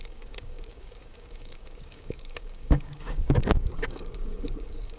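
Underwater sound picked up by a camera mounted on a speargun: a steady low rumble with scattered faint clicks, then a sharp thump about three seconds in, followed by a brief, loud rush of noise.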